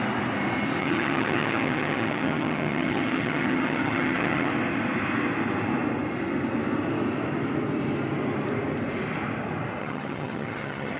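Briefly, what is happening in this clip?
Jet airliner's engines running at high power as it rolls down the runway: a dense roar with a steady whine riding over it, slowly fading as the aircraft moves away.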